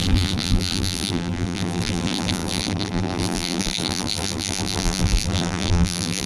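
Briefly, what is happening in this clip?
Small metal brake-light switch part rubbed by hand on sandpaper in short irregular strokes, a dry scratching, polishing its electrical contacts clean.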